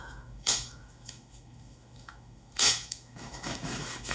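A money clip and a fabric money belt being handled. There is a sharp click, then a louder snap about three seconds in, followed by soft rustling of fabric.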